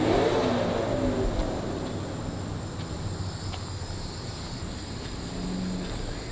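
A car engine revving, its pitch rising over about a second, then a steady low engine rumble.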